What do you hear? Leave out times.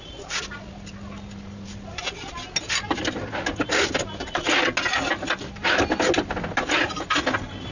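Ceramic tiles clinking and clattering on a concrete floor while being cut on a manual rail tile cutter: scraping scoring strokes, sharp snaps and knocks in scattered bursts.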